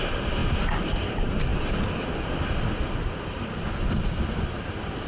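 Surf breaking and washing over shore rocks, with wind buffeting the microphone in a low rumble.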